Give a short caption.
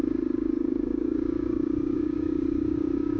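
Motorcycle engine running on board as the bike is ridden.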